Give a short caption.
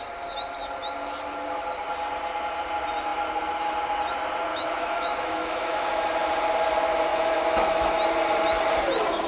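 Small birds chirping.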